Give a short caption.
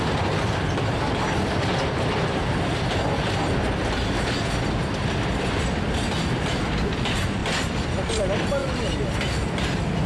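Freight train wagons rolling past: a steady loud rumble of steel wheels on rail, with rapid clickety-clack as the wheels cross the rail joints.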